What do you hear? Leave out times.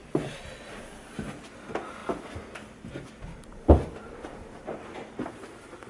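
Footsteps and handheld-camera handling noise as a person walks and starts down a staircase: a series of scattered knocks and thuds.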